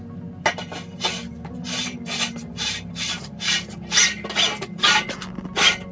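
Aluminum whisker pole tubes scraping against each other as the smaller tube is worked into the bigger one, in a quick series of rasping strokes, about two to three a second.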